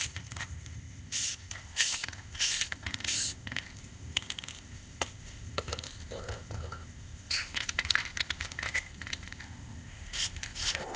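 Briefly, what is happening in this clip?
A spray-paint can being handled and used: its mixing ball rattling in clacks as it is shaken, and short hissing bursts of spray paint.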